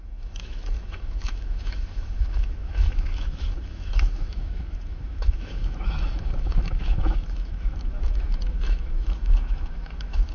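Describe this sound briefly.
Dead, dry Washingtonia palm fronds rustling and crackling as gloved hands grip and pull at them. A few sharp snaps or knocks come through.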